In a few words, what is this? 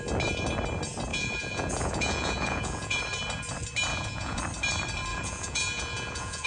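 steam locomotive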